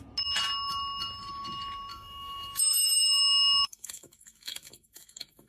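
A small bell rings twice, about half a second in and again about two and a half seconds in, the second ring louder and higher; the ringing cuts off suddenly. Faint crunchy clicks of a cat chewing follow near the end.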